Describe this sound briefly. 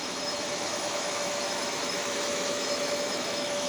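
Steady drone of a river passenger launch's engine under a rush of water and wind.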